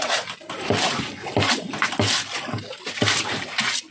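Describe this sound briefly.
A long knife cutting and scraping through raw tuna flesh along the backbone on a wooden deck, with irregular sharp knocks as the blade and fish meet the boards.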